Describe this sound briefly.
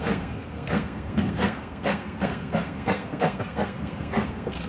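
Steam-hauled passenger coaches rolling past close by, their wheels clicking over the rail joints in a steady clickety-clack over a continuous hiss.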